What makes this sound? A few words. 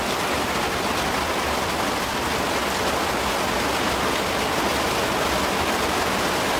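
rain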